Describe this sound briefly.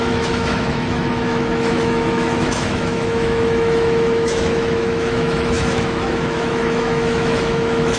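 Steel sheet processing line running: a steady machine hum and whine from the motors and rolls as hot-rolled steel sheet feeds through, with occasional clicks.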